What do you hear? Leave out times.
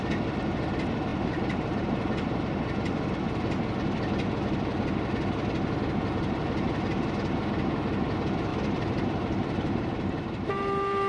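A CFR Class 60 (LDE2100) diesel locomotive's Sulzer 12LDA28 twelve-cylinder engine starting up.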